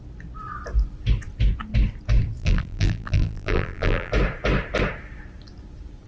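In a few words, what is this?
thumps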